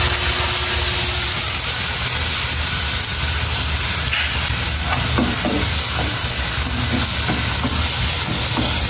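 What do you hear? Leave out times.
Prawns, onion and green chilies sizzling as they stir-fry in a non-stick pan, with a spatula scraping and now and then tapping against the pan.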